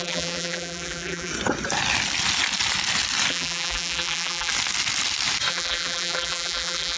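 Food sizzling in frying pans. A quiet sizzle under an omelette gives way, after a click about one and a half seconds in, to gyoza frying and steaming with a louder, brighter hiss. The hiss drops off suddenly about five and a half seconds in, leaving a fainter sizzle.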